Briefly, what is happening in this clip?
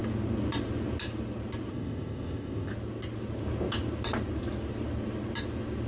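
Chopsticks stirring dumpling filling in a ceramic bowl.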